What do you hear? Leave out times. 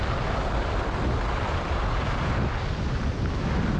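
Wind buffeting a GoPro's microphone as a skier runs fast down a groomed piste, with the hiss of the skis carving on the snow swelling and fading through the turns.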